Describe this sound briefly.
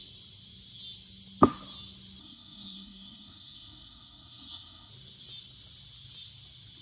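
Steady insect chorus, a dense high shimmer with a fine pulsing, broken by six sharp knocks.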